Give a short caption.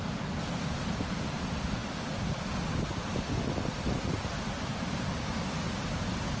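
Big Sioux River pouring over the rock ledges of a wide waterfall at its typical flow: a steady, even rush of falling water.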